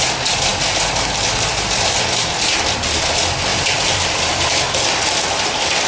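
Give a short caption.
Steady, dense hiss of rain drumming on a metal building roof.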